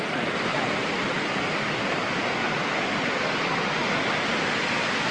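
Steady rushing noise, like running or falling water, with faint voices under it.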